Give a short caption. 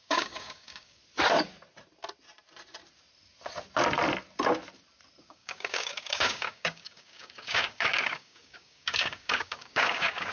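Wood or bamboo being worked by hand: irregular sharp cracks and knocks, with a few short rasping scrapes between them.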